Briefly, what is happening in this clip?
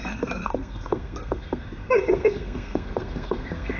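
Junk being rummaged through.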